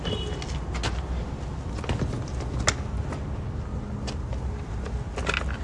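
Irregular light clicks and crackles of footsteps over litter and debris, with one sharper click about two and a half seconds in, over a low steady hum.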